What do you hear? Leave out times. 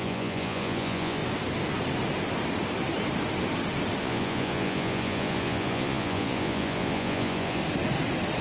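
Muddy floodwater pouring over rock ledges in a waterfall: a steady rush of churning water.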